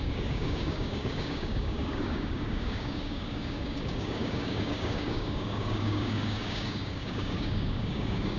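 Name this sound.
freight train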